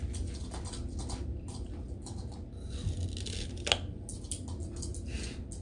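Small Morkie puppy chewing and mouthing a Happy Meal toy: scattered small clicks and scrapes of teeth on the toy, with a brief rustle about three seconds in and a sharp click just after.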